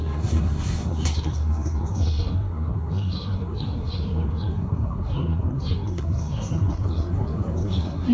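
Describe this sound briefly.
Small birds chirping and calling repeatedly, over a steady low background rumble.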